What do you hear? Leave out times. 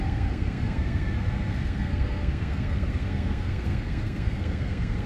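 Steady low rumble of a jet airliner's engines and rushing air heard inside the passenger cabin on final approach to landing.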